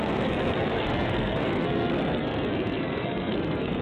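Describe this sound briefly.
Wind rushing over the microphone of a camera mounted on a Grunau Baby glider in flight.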